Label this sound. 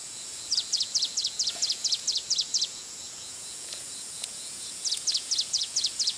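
animal call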